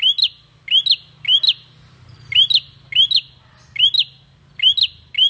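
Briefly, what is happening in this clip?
Rufous-headed prenjak singing: sharp, high chirps, first in twos and threes with short pauses.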